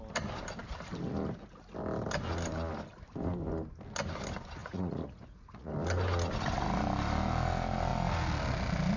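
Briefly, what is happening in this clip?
Freshly serviced 2002 Yamaha 4 hp four-stroke outboard being pull-started: a few short bursts of cranking.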